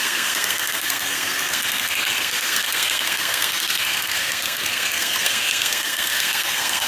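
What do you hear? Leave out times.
HO scale model freight train rolling past on sectional track: a steady, busy clicking rattle of small metal wheels over the rail joints.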